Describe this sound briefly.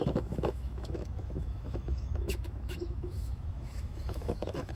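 Scattered faint clicks and knocks from the phone camera being handled and repositioned, over a low steady rumble.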